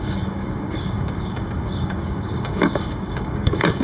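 A few sharp metal clicks from a pry tool working under the 42RE transmission's kickdown lever to lever it off its shaft: one about three seconds in, then two close together near the end, the last the loudest.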